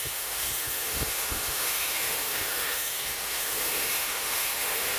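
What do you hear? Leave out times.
Belt grinder running with a forged steel kitchen knife blade pressed against the abrasive belt: a steady, loud hissing grind that rises and eases as the blade is worked.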